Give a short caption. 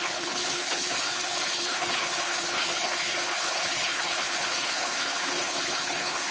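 Krone BiG X 700 forage harvester chopping maize, with a Valtra tractor and trailer running alongside. Steady engine and machinery noise with a constant hum, growing slowly louder as the machines come closer.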